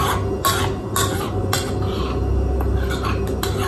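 Metal spoon clinking and scraping against a ceramic bowl while scooping out thick beetroot puree: about four sharp clicks in the first two seconds, then a few fainter ones.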